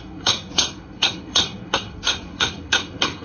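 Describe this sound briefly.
Knife and fork clinking and scraping against a plate while cutting meat.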